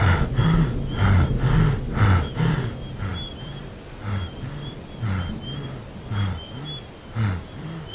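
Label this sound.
crickets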